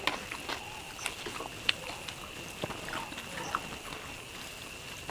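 Fingers squishing and mixing cooked rice with dal on a banana leaf: soft wet squelches and irregular sticky clicks, with one sharper click about two seconds in. A faint steady high whine runs underneath.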